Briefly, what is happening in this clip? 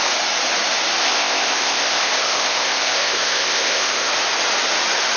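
Steady rush of a waterfall and its stream, an even unbroken roar of falling water.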